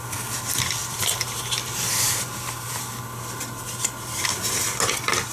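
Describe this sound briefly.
Hard plastic toy track pieces being handled and fitted together: irregular clicks, taps and rubbing of plastic on plastic, with a few sharper snaps, over a faint steady hum.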